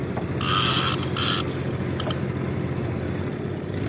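Fishing reel's drag buzzing in two short bursts about a second in as the hooked fish pulls line off, over the steady low hum of the boat's engine.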